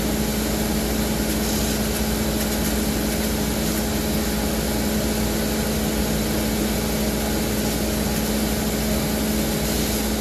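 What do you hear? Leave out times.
Washing appliance running, with water jets spraying inside its tub and a steady motor hum.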